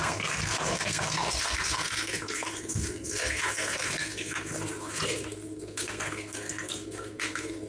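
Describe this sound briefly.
Baby raccoons splashing in bathtub water.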